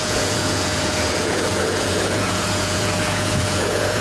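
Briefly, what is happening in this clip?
A workshop machine running steadily with a strong hiss.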